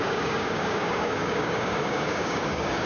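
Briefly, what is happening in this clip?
A coupled JR East E6-series and E5-series Shinkansen, 17 cars with 13 powered, pulling away from a station platform and accelerating.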